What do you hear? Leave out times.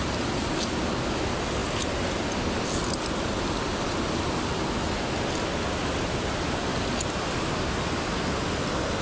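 Steady rushing of a mountain stream and waterfalls through a narrow gorge, an even loud roar of water, with a few faint clicks over it.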